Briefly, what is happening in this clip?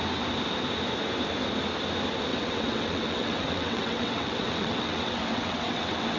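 CNC router running steadily, an even machine noise with a constant high whine over it and no separate knocks or cuts standing out.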